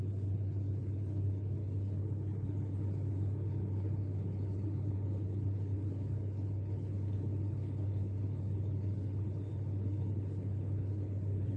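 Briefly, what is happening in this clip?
Inside the cabin of a propeller airliner in flight: the engines and propellers make a steady drone with a strong low hum.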